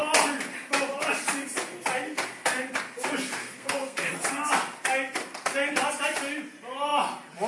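Bare fists punching into a karate gi and the body beneath it, a run of sharp slapping hits about three a second, with people's voices going on over them.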